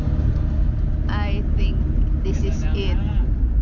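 Steady low road and engine rumble of a moving Mitsubishi Delica Starwagon camper van. A voice is heard briefly in the middle.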